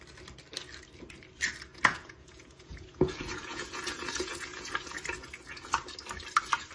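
Wooden spoon stirring a thick, wet, hot onion filling in a steel pot. The stirring makes a steady wet, crackling sound from about two and a half seconds in, and the spoon knocks sharply against the pot a few times.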